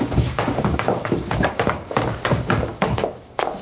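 Quick footsteps going down a wooden staircase: a run of short knocks, about four or five a second.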